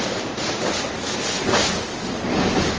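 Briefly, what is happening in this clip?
Plastic trash bags rustling and landing with thuds as they are hauled and tossed into a trash compactor bin.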